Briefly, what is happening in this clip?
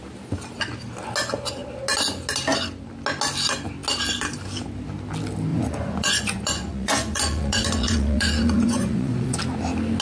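Metal spoon scraping and clinking against a glass plate, in many quick taps, as it scoops up the last of the broth.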